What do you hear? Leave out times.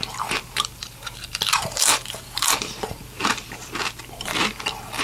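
Close-miked crunching and chewing of crisp tortilla chips.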